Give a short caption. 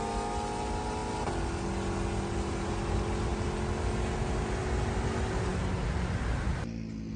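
A car engine under hard acceleration, pitch climbing steadily through each gear and dropping back at each upshift, several times over, with wind and road noise, heard from inside a moving car.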